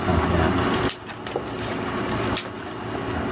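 Handling noise from a zippered hard-shell carrying case being turned over in the hands: soft rubbing and rustling with a few sharp clicks.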